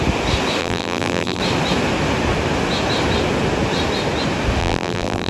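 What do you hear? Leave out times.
A small bird calling in short, high chirps that come in quick runs of three or four, repeated several times, over a steady rush of wind and sea.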